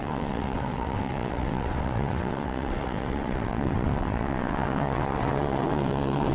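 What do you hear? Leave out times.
Road traffic on a city street: cars passing one after another, swelling and fading, over a low engine hum.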